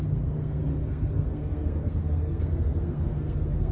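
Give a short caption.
Bombardier Innovia APM 100 people-mover car pulling away and gathering speed, heard from inside the car: a steady low drive hum, with a fainter whine that rises in pitch as it speeds up and running noise that grows louder.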